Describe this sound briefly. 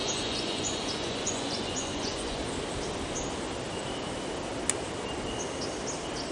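Bush ambience: a steady insect drone over an even hiss.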